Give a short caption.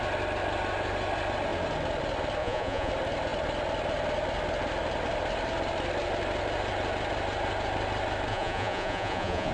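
Twin-piston steam engine running steadily and exhausting steam as it turns a 12 kW generator.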